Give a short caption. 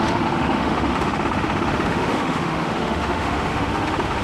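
Diesel engine of a red Case IH cab tractor running steadily as it drives through shallow water.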